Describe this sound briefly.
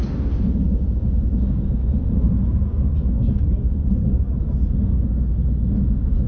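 SRT KTX-Sancheon high-speed train running at speed: a steady deep rumble with track and air noise.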